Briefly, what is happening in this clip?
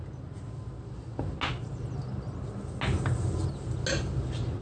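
Three sharp clinks of a metal spoon against a glass dish, with light handling noise between them.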